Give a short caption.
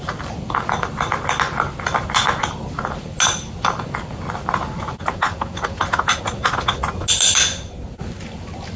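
Metal spoon stirring and scraping dry spices in a small glass bowl: a run of quick light clicks and taps against the glass.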